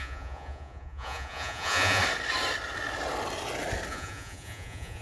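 Arrma Senton 6S brushless RC short-course truck driving fast on asphalt: electric motor whine with tyre noise, getting louder about two seconds in.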